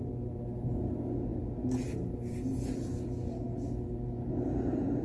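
Hands working on a leg cast: a few short rustling, scratching strokes about two seconds in and a softer rubbing near the end, over a steady low room hum.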